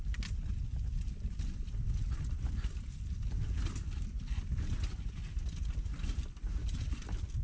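Mountain bike rolling fast down a dirt trail: a steady rumble of wind and tyres on the microphone, with frequent rattling and clicking from the bike and its chain over bumps.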